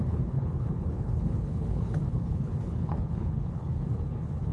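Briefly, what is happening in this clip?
Car engine and tyre noise heard from inside the cabin.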